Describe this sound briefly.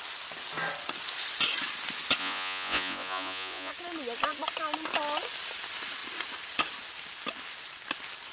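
Food sizzling in hot oil in a large wok while a metal spatula stir-fries it, scraping and clinking against the pan in many quick irregular strokes.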